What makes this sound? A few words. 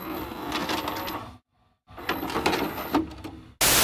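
TV static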